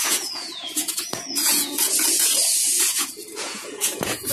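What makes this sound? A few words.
bricklaying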